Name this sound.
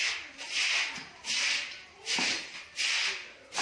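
hoe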